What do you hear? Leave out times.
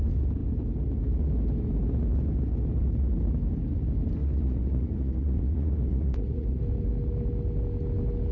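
Jet airliner cabin noise heard from a window seat as the plane moves along the ground: a loud, steady low rumble with a faint steady hum above it.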